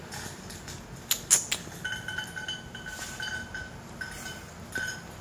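A couple of sharp clicks about a second in, then a Shih Tzu's thin, high whine that comes and goes for several seconds.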